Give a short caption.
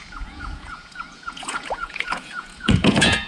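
A hooked piraputanga thrashing and splashing at the side of a kayak in irregular bursts.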